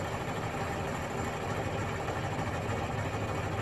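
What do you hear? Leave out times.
Milling machine running slowly in back gear at about 190 RPM, its half-inch four-flute high-speed steel end mill taking a light resurfacing cut across a cast-iron exhaust manifold flange. The noise is a steady, even drone.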